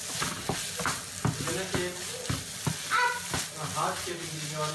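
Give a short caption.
Scrambled egg and onion masala sizzling in a nonstick frying pan while a wooden spatula stirs and scrapes it, knocking irregularly against the pan.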